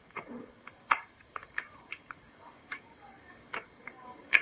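Homemade pink slime clicking as it is pressed and poked in its small plastic tub: a string of irregular sharp clicks and pops, the loudest about half a second in and near the end.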